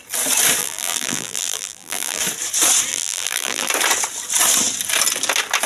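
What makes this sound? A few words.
sand sieve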